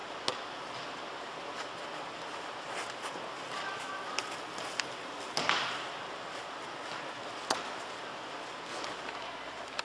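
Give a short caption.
Soccer ball being kicked on indoor turf: a handful of sharp thuds over a steady hall noise.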